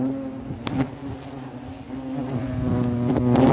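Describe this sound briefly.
Hornets buzzing loudly close to the microphone, the buzz wavering in pitch and swelling as they fly past. A few sharp clicks sound through it.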